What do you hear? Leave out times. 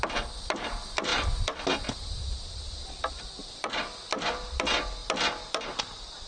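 A tool striking wood with sharp blows, as in chopping or notching timber.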